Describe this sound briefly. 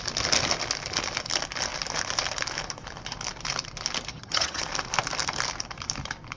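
Clear zip-top plastic bag, with paper towels inside, crinkling and rustling as it is handled, pressed and folded, a rapid, irregular crackle throughout.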